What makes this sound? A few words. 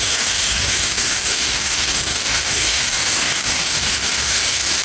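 sizzling meat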